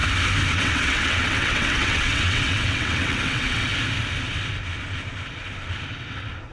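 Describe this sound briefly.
Wind rushing over the microphone of a motorcycle-mounted camera at high highway speed, with the sport bike's engine running steadily underneath.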